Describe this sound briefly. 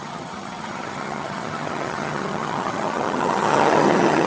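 A car driving past.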